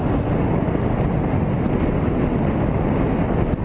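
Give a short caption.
Motorcycle running along a street, with wind noise from the rushing air on the microphone.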